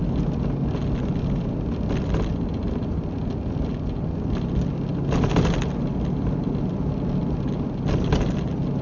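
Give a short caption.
Car engine and road noise from inside a moving car.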